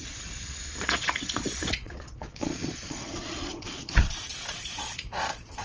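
An airbrush spraying in two hissing bursts of about two seconds each, separated by a short pause, the second burst fading out about four and a half seconds in.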